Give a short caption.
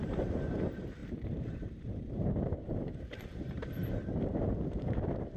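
Wind buffeting a GoPro microphone and mountain bike tyres rumbling over a rocky dirt trail during a fast descent, with scattered clicks and rattles from the bike.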